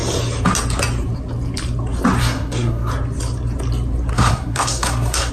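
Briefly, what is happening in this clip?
A person eating chicken tinola close to the microphone: chewing and biting, with many short, irregular clicks and small knocks, over a steady low hum.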